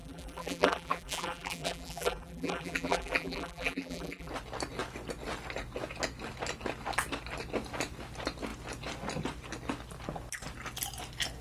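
Close-miked chewing of a small yellow pepper, with dense, irregular wet crunches and mouth clicks.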